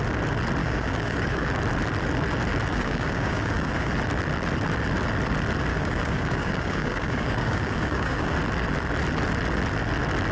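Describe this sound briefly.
Steady rush of wind buffeting the microphone of a camera riding on a racing bicycle at speed, an even, unbroken noise with no let-up.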